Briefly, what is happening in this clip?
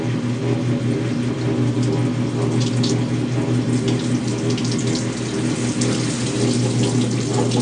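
Montgomery Ward wringer washer running: a steady electric-motor hum under the splash of water wrung from the clothes by the wringer rolls and pouring back into the tub.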